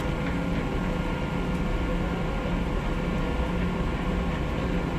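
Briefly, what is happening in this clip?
Steady low rumble of a cargo ship under way, heard from its open deck: a constant machinery hum under uneven buffeting of wind on the microphone.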